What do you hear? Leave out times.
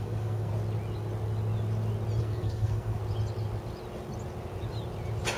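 Wind gusting across the camera's microphones.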